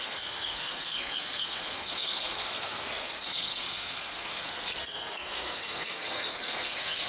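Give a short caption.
Wind chimes tinkling over a steady outdoor ambience.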